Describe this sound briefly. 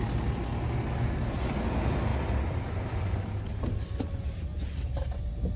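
Fire engine's diesel engine running close by, a steady low rumble heard from inside a car.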